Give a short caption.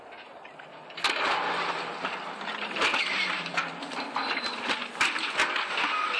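Controlled-demolition explosive charges firing at the guy-wire anchors of a tall transmission mast: a sudden loud blast.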